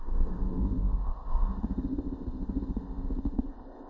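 An engine running close by, its pitch rising about one and a half seconds in, holding, then dropping near the end, over a steady low rumble.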